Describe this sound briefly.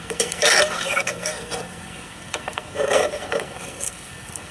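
Brinjal slices deep-frying in oil in a metal wok, a steady sizzle, with a metal ladle scraping and clinking against the pan in several bursts as the fried pieces are lifted out.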